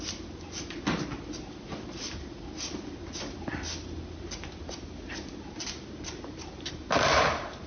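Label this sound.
potato peeler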